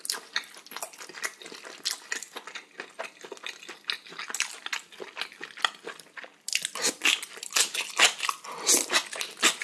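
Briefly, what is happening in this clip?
Close-miked chewing and crunching as a person eats spicy chicken neck meat and knee cartilage with napa kimchi.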